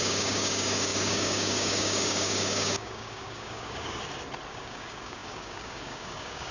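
A loud steady engine hum under a rushing noise, cutting off abruptly about two and a half seconds in. Then the quieter low running of a Toyota Land Cruiser SUV's engine as it rolls slowly by.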